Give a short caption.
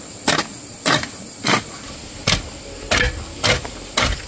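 Steady rhythmic knocking.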